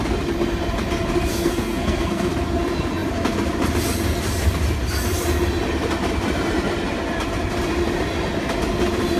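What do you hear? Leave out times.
Freight train of covered hoppers and boxcars rolling past close by: a steady rumble and clatter of steel wheels on the rails, with a steady droning tone running through it.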